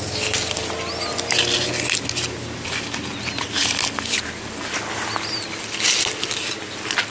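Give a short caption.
Leaves rustling and about half a dozen sharp clicks and snaps as hands work among a tree's leafy branches and shoots. Faint bird chirps sound in the background.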